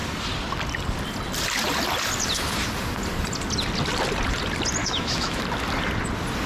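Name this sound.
canoe paddle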